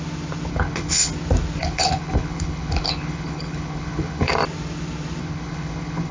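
Glass beer bottle and drinking glass being handled: a few clinks and light knocks, with a short hiss about a second in as the bottle's cap comes off, and a louder scrape about two-thirds of the way through.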